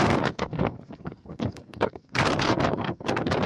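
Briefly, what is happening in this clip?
Strong storm wind buffeting a phone's microphone.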